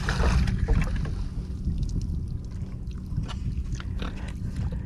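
A speckled trout splashing at the surface beside the boat as it is reeled in and netted, with scattered small splashes and clicks, over a steady low hum.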